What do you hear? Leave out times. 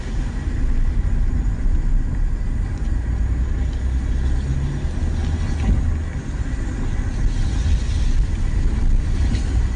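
Car driving, heard from inside the cabin: a steady low rumble of engine and tyres on a wet concrete road.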